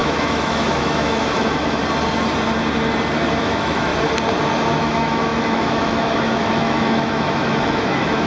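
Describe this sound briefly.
The Grand Elephant walking machine's diesel-hydraulic drive running steadily as it moves, a continuous mechanical hum and rumble.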